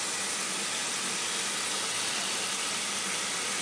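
Kitchen faucet running steadily into a pot of white basmati rice in a stainless steel sink while the rice is rinsed by hand.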